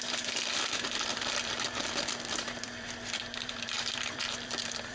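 Clear plastic parts bag crinkling in irregular bursts as it is handled, over a faint steady hum.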